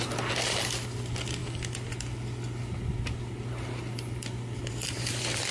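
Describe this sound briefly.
Wax paper crinkling and rustling in irregular spurts as it is handled and fitted into a paperback book, over a steady low hum.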